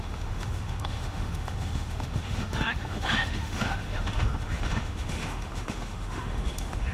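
Hoofbeats of horses walking and cantering on sand arena footing, a run of short thuds, with voices talking nearby.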